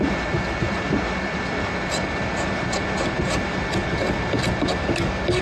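Hot-air gun blowing with a steady hiss while a razor blade presses and scrapes melted LDPE plastic into a patch on a polyethylene fuel tank. The blade gives a scatter of small clicks and scrapes, the sharpest near the end.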